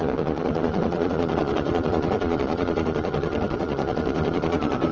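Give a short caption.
Brother PE800 embroidery machine stitching out a design.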